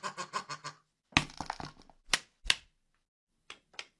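A fast run of short rattling pulses for about a second, then three heavy thunks of a hard object knocked on a surface, the first the loudest.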